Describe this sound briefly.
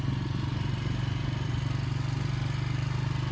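ATV engine running steadily while the four-wheeler is ridden along.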